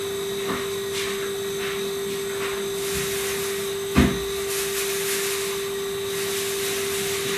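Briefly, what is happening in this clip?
A steady hum, with a few short knocks scattered through it.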